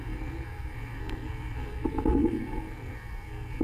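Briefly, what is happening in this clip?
Wind rushing over the camera microphone in paraglider flight: a steady low rumble with irregular louder gusts, and a faint steady high whine underneath.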